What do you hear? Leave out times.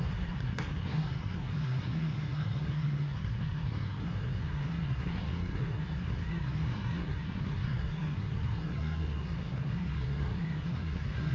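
Motorcycle engine running, a steady low drone.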